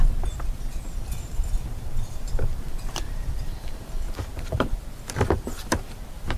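Wind buffeting the microphone as a low, unsteady rumble, with a few light clicks and knocks from handling a rooftop solar panel, its mounts and its cable.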